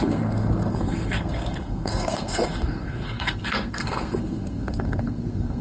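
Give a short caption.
Paper pages of a printed zine handled and turned by hand: faint rustling with a few crisp flicks of paper.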